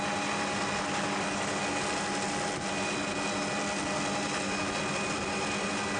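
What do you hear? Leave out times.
Helicopter in flight heard from inside its open-doored cabin: a steady engine whine over rotor and wind noise, starting suddenly and holding unchanged throughout.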